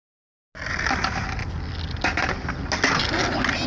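Skateboards on concrete: several sharp clacks of boards hitting the ground, about five in a few seconds, the loudest about three seconds in, over a steady hiss.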